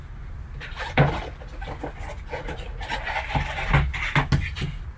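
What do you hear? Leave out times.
Cardboard box handled with gloved hands and its lid slid off: a few sharp knocks as the box is set down and tapped, with cardboard rubbing and scraping in between.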